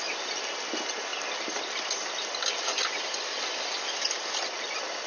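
Soup boiling in a small stainless steel saucepan on a gas burner: a steady bubbling hiss with scattered small pops and clicks, a few sharper ones about one and a half to two and a half seconds in.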